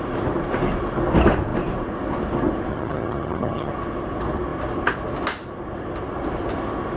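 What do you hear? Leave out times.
Stockholm metro train heard from inside the car as it pulls away.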